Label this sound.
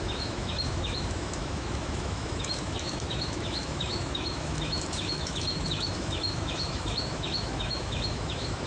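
bird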